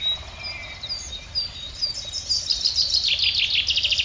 Stoumont, Belgium - Birds waking up
During my breakfast. A small stream, and birds waking up. A very excited Common Chaffinch singing and fighting !